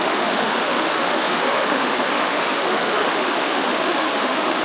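Steady rush of running water, an even noise that does not change.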